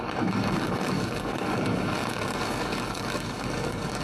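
Electric welding arc crackling and sizzling steadily.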